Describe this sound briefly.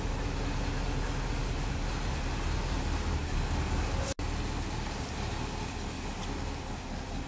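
A 390 cubic-inch V8 in a 1970 Ford F-250 idling steadily with a low, even rumble.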